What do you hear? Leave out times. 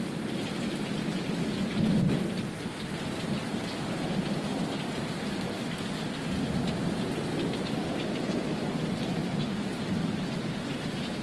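Heavy thunderstorm downpour: rain falling hard and steadily.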